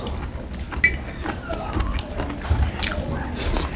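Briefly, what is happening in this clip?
Metal chopsticks clicking and clinking against brass bowls and dishes, with a couple of short ringing clinks, mixed with chewing and biting of food.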